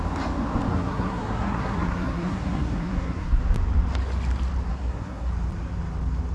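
Steady low rumble with a faint engine-like hum, mixed with wind buffeting the microphone; a few faint ticks about four seconds in.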